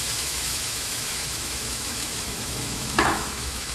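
Buttered grilled cheese sandwich sizzling steadily on a hot electric flat griddle, easing slightly, with one short sound about three seconds in.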